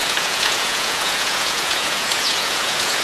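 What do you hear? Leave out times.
Steady rain falling: an even hiss of many drops.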